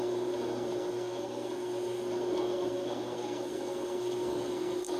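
Drill press switched on just after the start, its motor running with a steady hum while a twist bit drills into a wooden beam.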